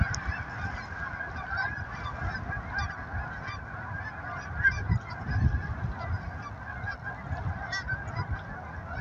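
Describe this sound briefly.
A large flock of geese calling continuously in flight, a dense steady chorus of honks. A few low thumps stand out.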